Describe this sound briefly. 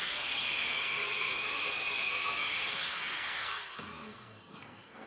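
Handheld angle grinder grinding down welds on steel box section: a steady high whine with a rasping scrape.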